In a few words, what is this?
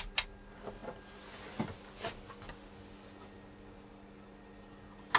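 multimeter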